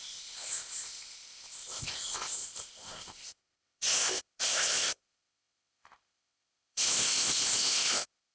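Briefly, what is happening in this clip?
Compressed-air blow gun blasting dirt out of a lawn mower's air filter and filter housing, in bursts of loud hiss.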